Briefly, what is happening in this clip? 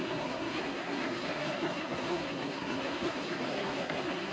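Carbureted stern-drive boat engine idling steadily while its idle speed is being set to around 650 to 700 rpm.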